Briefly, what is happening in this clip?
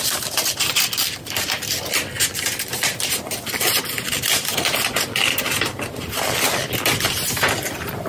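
Small green-handled scissors snipping through thin green paper, a faint, irregular run of short cuts as circles are cut out of the sheet.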